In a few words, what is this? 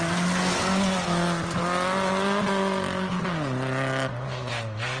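rally car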